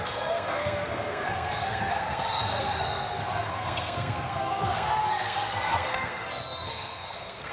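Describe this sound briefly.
Indoor basketball game: a ball bouncing on a hardwood court with frequent sharp knocks, over steady echoing chatter from spectators and players in the gym.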